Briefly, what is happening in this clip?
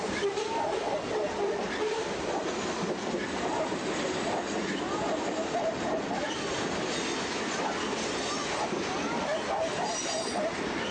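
Loaded coal hopper cars rolling past: a steady rumble of steel wheels on rail, with wheel clatter and wavering flange squeal throughout.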